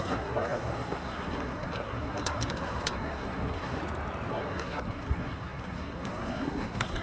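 Open-air ambience of a rugby training session: faint distant voices over a steady low rumble, with a few sharp knocks, near the start, around the middle and near the end, from players handling the ball.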